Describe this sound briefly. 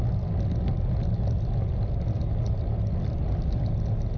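Steady low rumble of wind buffeting a bike-mounted camera's microphone as a bicycle rides along a wet road, with the hiss of tyres on wet asphalt underneath.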